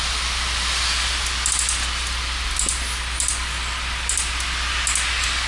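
Computer mouse clicking: several sharp clicks, mostly in quick pairs, over a faint steady low hum.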